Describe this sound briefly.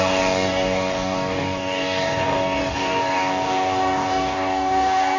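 Engine and propeller of a half-scale radio-controlled Fokker D.VI biplane in flight, a steady drone.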